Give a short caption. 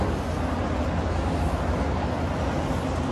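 Steady low rumbling outdoor background noise.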